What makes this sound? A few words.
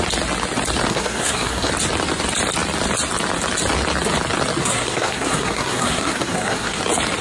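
rain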